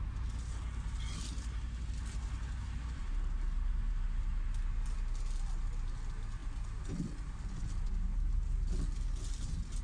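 City bus driving, heard from inside the cabin: a steady low engine and road rumble that grows louder about three and a half seconds in as the bus pulls on. A few light rattles of loose fittings come through now and then.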